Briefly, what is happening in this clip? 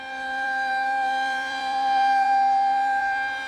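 Federal Signal 2001-SRNB single-tone chopper siren sounding a steady Alert tone.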